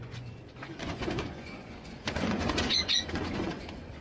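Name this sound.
parrot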